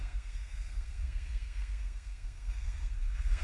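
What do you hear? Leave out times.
Wind buffeting a GoPro microphone as a snowboard rides down a groomed piste, with the hiss of the board scraping across the snow coming and going in several long stretches.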